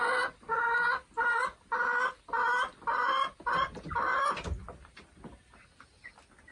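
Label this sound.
chicken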